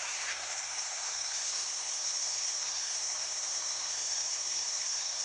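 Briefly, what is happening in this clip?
Sawmill band saw running and cutting planks fed through its blade: a loud, steady, high-pitched hiss.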